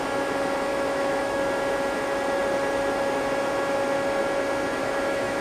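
Steady machine hum from an idling Mazak CNC lathe and its control, with one strong unchanging whine and fainter tones above it over an even hiss. The machine is powered up but not cutting.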